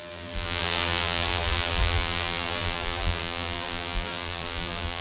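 Water splashing and churning close to the microphone, with heavy irregular low thumps. It starts suddenly about half a second in, as hands grapple under water in a shallow pool.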